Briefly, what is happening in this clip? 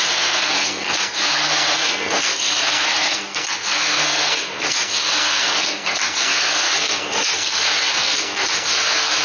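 Passap E6000 knitting machine's lock driven back and forth across the needle beds by a freshly serviced Electra 3000A motor. A steady rasping whir runs throughout, broken by short regular pauses, with a low hum that comes and goes in step.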